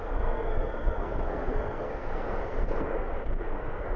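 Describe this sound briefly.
China Southern Airbus A380-841 taxiing, its four Rolls-Royce Trent 900 turbofans running at idle thrust: a steady rush of jet engine noise over a low rumble.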